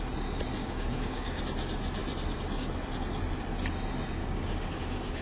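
A Cretacolor Aqua Stic water-soluble oil pastel scratching across paper in quick short hatching strokes, over a faint low hum.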